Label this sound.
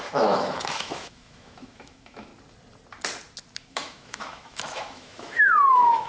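whine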